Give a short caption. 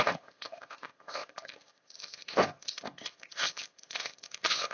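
Hands opening a box of football trading cards.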